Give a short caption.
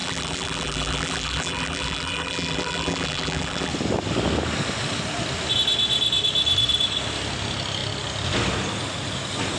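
Road traffic passing on a wet road: a steady wash of engine and tyre noise from buses, vans and cars.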